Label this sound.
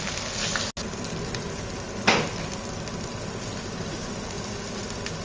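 frying food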